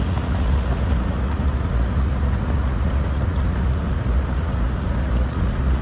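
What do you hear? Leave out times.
City road traffic with vehicle engines running, a steady low hum.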